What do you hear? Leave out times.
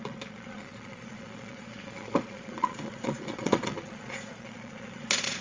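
A screwdriver prying the plastic body off an electric iron: scattered clicks and knocks of plastic.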